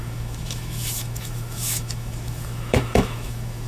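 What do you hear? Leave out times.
Trading cards and a clear plastic top-loader being handled on a table.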